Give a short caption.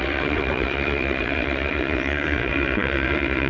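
Tata Hitachi 210 hydraulic excavator's diesel engine running steadily under working load.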